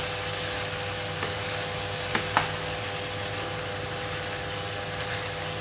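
Rice noodles sizzling in a frying pan as they are stirred and tossed with a spatula, with a steady hiss and two sharp clicks of the utensils against the pan about two seconds in, over a steady low hum.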